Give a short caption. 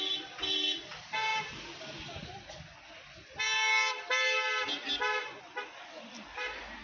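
Vehicle horns honking in busy street traffic.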